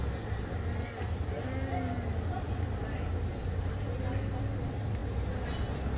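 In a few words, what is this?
bus engine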